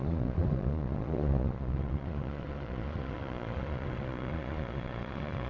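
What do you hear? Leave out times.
Car driving along a road: steady engine and road noise, with some wind on the microphone.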